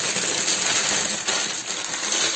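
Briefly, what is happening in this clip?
Disposable plastic piping bag crinkling as it is handled and squeezed in the hands.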